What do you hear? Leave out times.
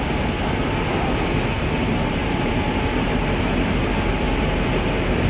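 Steady industrial noise beside an aluminium melting and holding furnace: a constant hiss and roar of plant machinery with a faint high whine.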